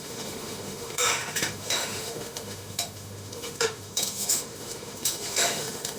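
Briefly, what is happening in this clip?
Metal slotted spoon scraping and knocking against the inside of an aluminium pressure cooker as a thick keema masala is stirred, in irregular strokes, over a steady low sizzle of the cooking mixture.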